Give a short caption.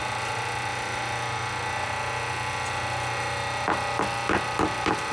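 Two quick runs of about five sharp knocks on the hard disc of toilet paper that the hydraulic press has crushed solid.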